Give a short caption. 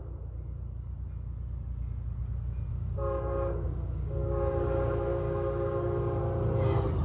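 Amtrak GE P32AC-DM locomotive sounding its horn for the grade crossing as the train approaches.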